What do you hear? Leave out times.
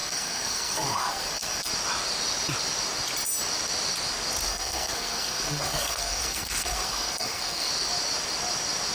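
Crickets chirping in a steady, high, continuous trill, with a few scattered sharp clicks and soft knocks over it.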